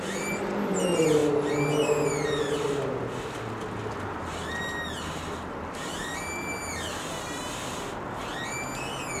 наб. Лейтенанта Шмидта, Санкт-Петербург, Россия - June 3, 2019, the Neva River
Sankt-Peterburg, Russia, 3 June 2019